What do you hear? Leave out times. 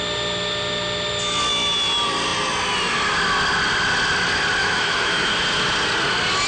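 Delta 36-725 table saw running free with a steady whine.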